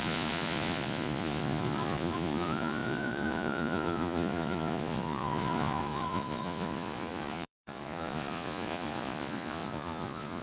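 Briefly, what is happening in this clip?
Steel roller coaster train running along its track with a steady rumbling roar.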